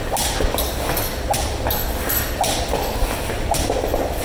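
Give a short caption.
Irregular sharp clicks and scuffs of a young dog's paws scrabbling and a man's feet shuffling on a rubber-matted floor while the dog tugs and shakes a rag.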